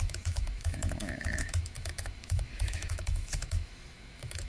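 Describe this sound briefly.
Typing on a computer keyboard: quick runs of key clicks, each with a soft low thud, broken by short pauses as a few words are typed and deleted.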